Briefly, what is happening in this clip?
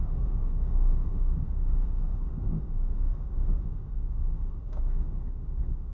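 Steady low engine and road rumble inside the cabin of a Mitsubishi Mirage driving along a town street.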